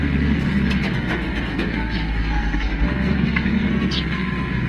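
Diesel engines of heavy equipment, a mobile crane and a Hitachi excavator, running steadily as a low, even rumble.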